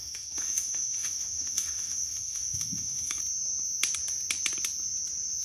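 Steady high chirring of insects, with a wood bonfire crackling and popping: scattered pops, a few sharper ones about three and a half to four and a half seconds in.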